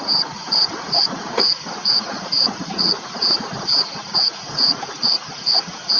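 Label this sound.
cricket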